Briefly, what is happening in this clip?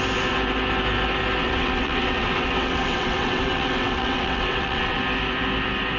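Cooling fans in an open Yaskawa NX100 robot controller cabinet running: a steady drone with several steady hum tones.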